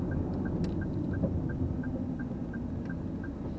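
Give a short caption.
Car cabin sound: engine and road rumble.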